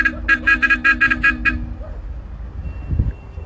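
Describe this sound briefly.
Car horn sounded in a fast pulsing string of toots.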